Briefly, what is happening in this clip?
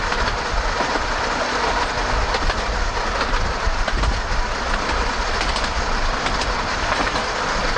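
Narrow-gauge electric tram running along its line, heard from the top deck: a steady rumble and running noise of the wheels on the rails, with scattered clicks over the track.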